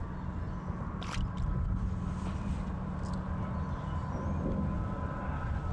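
Steady low outdoor rumble, like wind and distant road traffic, with one sharp click about a second in and a few faint high chirps.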